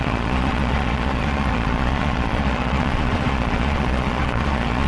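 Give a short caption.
Petrol engine of a Frontier OS27 portable bandsaw mill running steadily.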